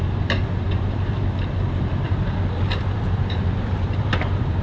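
A vehicle engine idling with a steady low hum, with a few light clicks and knocks over it.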